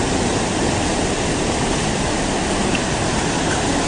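Rushing white water of a mountain river cascade, a steady, even noise.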